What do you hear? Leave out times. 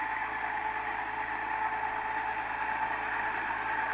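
NH Dabang 85 tractor's diesel engine running steadily under load as it pulls a disc harrow through ploughed soil, growing steadily louder as it comes closer.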